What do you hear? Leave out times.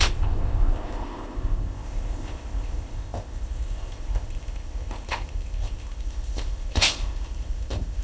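Irregular metallic clicks and knocks of tools and bicycle parts being handled as a bike is worked on in a repair stand.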